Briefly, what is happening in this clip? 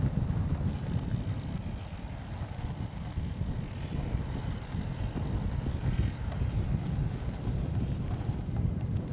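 Strong wind buffeting the microphone on a moving bicycle, with the hiss of tyres rolling over a gravel road.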